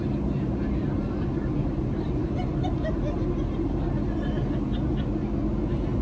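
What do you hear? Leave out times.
Steady airliner cabin noise in flight: the even rumble of engines and airflow with a steady low hum.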